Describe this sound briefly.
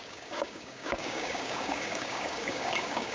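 Cleaver chopping on a thick wooden chopping board.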